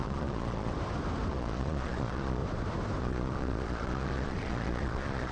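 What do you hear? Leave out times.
Steady road and wind noise from a vehicle driving at highway speed.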